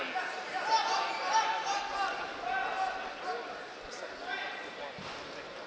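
Voices calling out across a gym, some held for about a second, with a few soft low thuds in the second half.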